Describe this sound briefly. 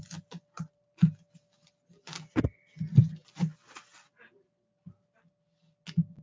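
A cardboard comic book mailer being handled and opened on a desk: a run of short, irregular rustles, scrapes and dull thumps.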